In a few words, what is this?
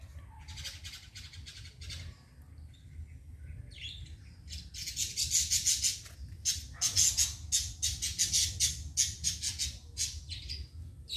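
birds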